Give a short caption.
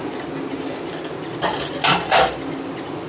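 A few short metal clinks and knocks of a utensil against an aluminium kadai.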